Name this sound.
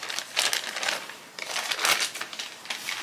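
puzzle pieces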